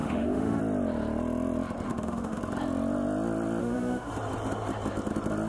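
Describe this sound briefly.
Dirt bike engine being ridden, its pitch rising and falling again and again as the throttle is worked.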